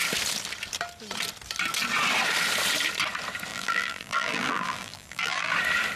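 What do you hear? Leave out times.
Crisp fried potato rolls pinned with toothpicks being stirred and tossed in a metal wok with a metal spatula. The sound is a dry, crunchy rattle with clinking of metal on metal, coming in several bursts with short pauses between them.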